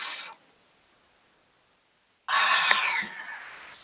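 The end of a spoken word fades out, then dead silence, then a breathy exhale of about a second comes in about two and a half seconds in, with a faint click in it.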